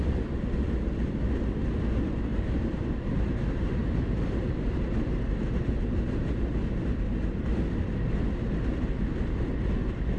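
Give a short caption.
Heavy wind noise rushing over the microphone, with the Honda PCX 160 scooter's single-cylinder engine and belt drive droning underneath as it accelerates from about 20 to over 90 km/h. The noise stays steady and loud throughout.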